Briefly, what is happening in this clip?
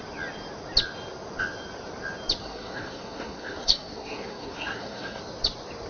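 Male bare-throated bellbird calling with short, sharp, ringing notes.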